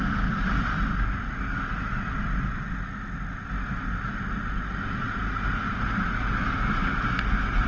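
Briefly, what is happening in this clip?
Honda Africa Twin XRV750's V-twin engine running under way at steady road speed, heard from a camera mounted on the bike, with wind rushing over the microphone.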